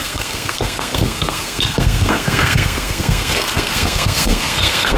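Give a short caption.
Shiba Inu gnawing a wooden kamaboko board.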